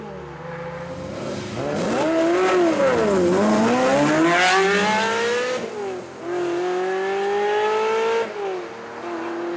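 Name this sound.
sports car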